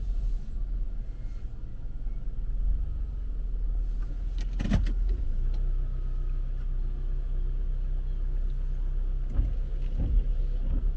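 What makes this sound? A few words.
car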